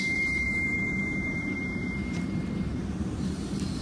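A single high notification ding: one pure tone that starts suddenly and fades out over about two and a half seconds.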